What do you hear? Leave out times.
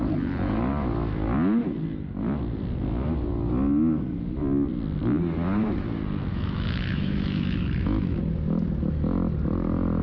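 Motocross bike engine heard from an onboard camera while riding a dirt track, revving up and dropping back again and again as the rider accelerates, shifts and slows for turns.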